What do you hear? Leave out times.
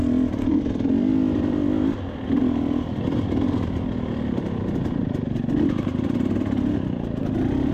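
Enduro dirt bike engine running under the rider on a rough, rocky trail. The throttle is worked on and off.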